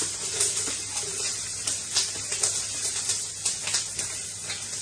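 Wooden spoon scraping and tapping chopped mushrooms, garlic and peppers off a plastic chopping board into a hot frying pan: a run of irregular clicks and taps as pieces drop into the pan. Onions are sizzling softly in the oil underneath.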